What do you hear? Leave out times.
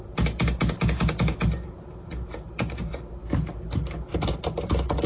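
Typing on a computer keyboard.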